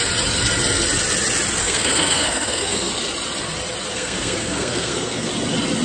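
O gauge toy train pulling tank cars along three-rail metal track, giving a steady mechanical running noise of motor and wheels as it passes close by.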